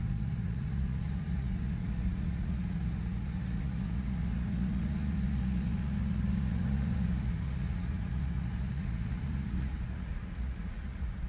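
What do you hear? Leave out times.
A 1975 Ford Granada XL's engine heard from inside the cabin while the car is driven.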